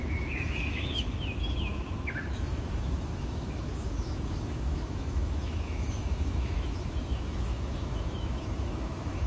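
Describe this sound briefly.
A songbird singing.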